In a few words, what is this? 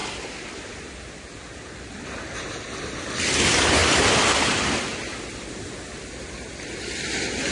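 ocean waves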